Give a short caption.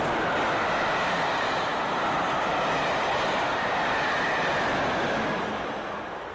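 Steam-hauled passenger train passing at speed behind rebuilt Bulleid West Country class locomotive 34046 Braunton. The noise builds as the engine approaches.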